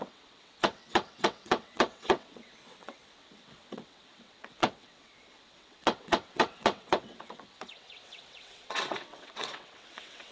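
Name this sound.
knocking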